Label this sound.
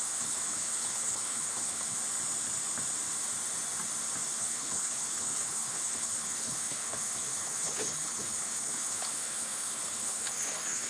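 room tone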